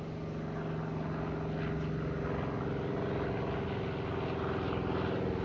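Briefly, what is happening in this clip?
Single-engine piston warbird flying overhead, its propeller engine droning steadily.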